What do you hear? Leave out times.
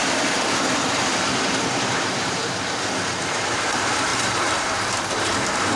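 00 gauge model locomotive running on the layout: a steady whirr of its electric motor with the clatter of wheels on the track.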